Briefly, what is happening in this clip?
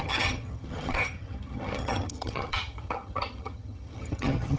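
Metal parts clinking and knocking as the rear wheel spindle of a Kawasaki KLE500 is worked back through the swingarm, adjuster plate and brake caliper carrier. The clatter turns denser.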